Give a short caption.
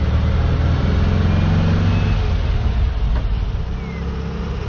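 1960cc Volkswagen air-cooled flat-four engine in a 1960 VW Type 2 Kombi, running as the van drives.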